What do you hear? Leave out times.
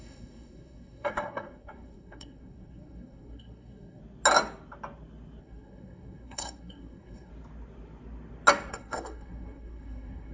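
Cut-glass tealight holders clinking as they are set down and handled on a tabletop: about a dozen separate sharp clinks with a brief ring, irregularly spaced.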